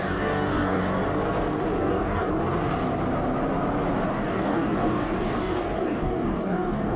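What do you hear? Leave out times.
Dodge Challenger SRT's V8 engine heard from inside the cabin, revving and accelerating hard, its pitch climbing and dropping several times as the revs rise and fall.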